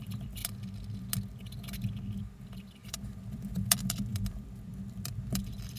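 Hard plastic clip being worked onto a nylon webbing belt by hand: scattered sharp plastic clicks and knocks over a steady rustle of the webbing, with one louder click about three and a half seconds in.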